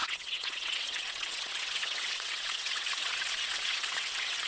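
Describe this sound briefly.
Chickens deep-frying in a wok of hot oil.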